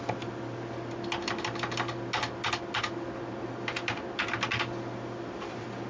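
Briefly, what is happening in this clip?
Typing on the keyboard of an Acorn RiscPC.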